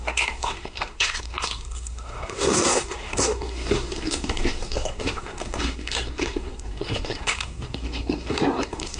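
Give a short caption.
Close-miked eating: a person chewing and crunching mouthfuls of Korean-Chinese food (tray jjajang with onions, and sweet-and-sour pork), with steady wet chewing and crunchy bites.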